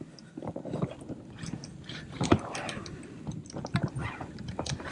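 Irregular small knocks, clicks and scrapes from a plastic fishing kayak and its mounted gear on the sea, over a low rumble, with the sharpest knock about halfway through.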